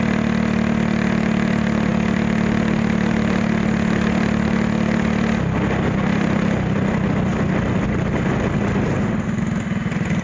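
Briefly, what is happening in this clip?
Go-kart engine running at speed, heard close up from onboard.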